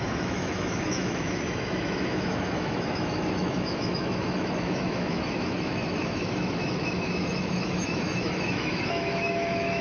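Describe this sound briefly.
ICE high-speed train rolling along the platform, a loud steady rumble of wheels on rails with high wheel squeal.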